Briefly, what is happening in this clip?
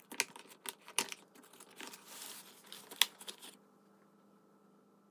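Cardboard toy packaging being handled as items are taken out of it.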